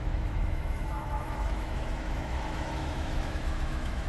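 Steady low rumble inside a car's cabin: engine and road noise of a car moving slowly in traffic, with a faint steady hum over it.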